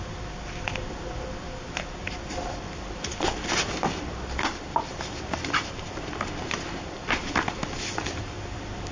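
Cardboard firework tubes being handled and moved about among other fireworks: a scattering of light knocks, taps and rustles, busiest in two clusters in the middle.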